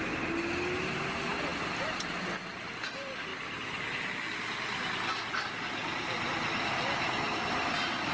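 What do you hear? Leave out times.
Scania coach's diesel engine running as the bus drives past and away, with tyres hissing on wet pavement and people's voices around.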